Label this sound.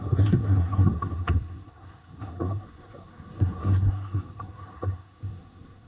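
boat hull water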